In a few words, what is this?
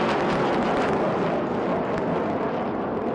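jet aircraft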